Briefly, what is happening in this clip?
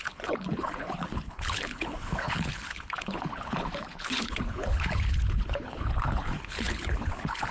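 Kayak paddle strokes on calm lake water.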